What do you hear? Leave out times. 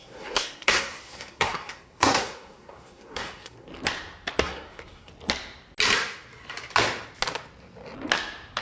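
Handboard being flipped with the fingers and landed onto a small rail and the countertop: a quick, irregular run of sharp clacks and taps, with short scraping grinds and slides between them, as kickflips and switch flips go into grinds back to back.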